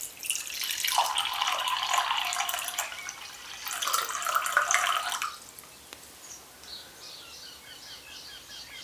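Water being poured into a cup held in the hand, in two pours, the first starting about half a second in and the second near four seconds in. Birds chirp faintly once the pouring stops.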